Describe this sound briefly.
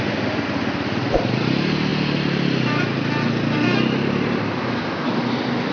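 Motorcycle engine running on a highway amid a steady rush of road traffic.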